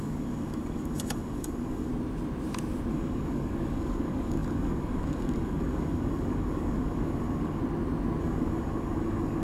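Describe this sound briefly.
Westbound St. Lawrence & Atlantic freight train rolling by, a steady low rumble that slowly grows louder.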